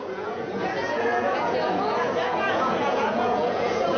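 Several people talking at once in a large hall: overlapping chatter, growing louder about a second in.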